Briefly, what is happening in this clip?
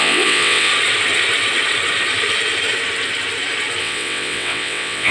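Onion, garlic and ginger paste frying in hot oil in an aluminium pressure cooker: a loud sizzle that fades steadily as it cooks.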